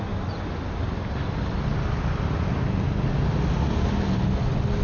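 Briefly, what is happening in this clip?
City road traffic: motor vehicles running past in a continuous rumble.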